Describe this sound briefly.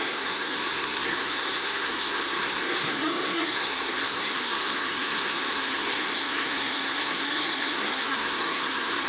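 Stand-mounted electric diamond core drill running steadily, its water-cooled core bit cutting into a concrete floor. The motor whine wavers slightly in pitch as the bit is fed in.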